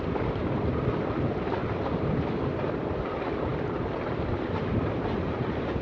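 Wind buffeting the microphone aboard a sailboat under way, a steady rushing noise with a rumbling low end, with the wash of water along the hull beneath it.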